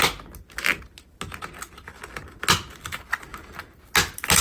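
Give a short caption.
Metal keyboard backing plate of an HP EliteBook 835 G7 being pried up from the top case, giving sharp cracks and snaps as it bends and tears free.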